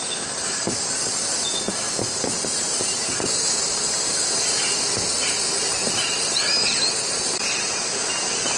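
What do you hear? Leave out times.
Dense, steady high-pitched chorus of tropical cloud-forest insects, with scattered short chirps and a few faint clicks over it.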